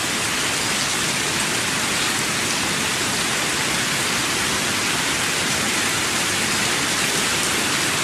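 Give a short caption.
Steady rain falling.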